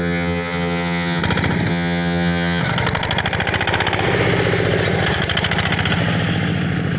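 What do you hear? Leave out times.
Homemade tractor's engine running under way, a steady, rapid chugging.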